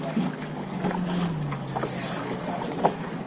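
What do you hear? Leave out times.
Canoe paddling: irregular paddle splashes and light knocks of the paddle on the hull, over water lapping against the canoe.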